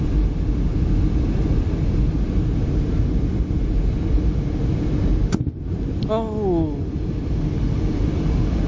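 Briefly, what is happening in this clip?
Wind and rain noise.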